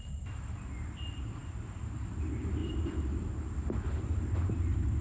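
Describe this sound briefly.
Steady high-pitched insect drone.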